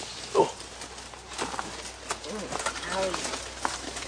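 Leaves and twigs rustling and snapping, with scattered footsteps, as someone pushes through dense overgrown vines and brush.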